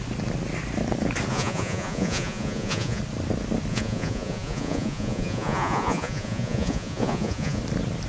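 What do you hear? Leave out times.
A cat purring steadily and faintly while kneading its plush bed.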